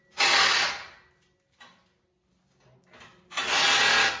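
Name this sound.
impact wrench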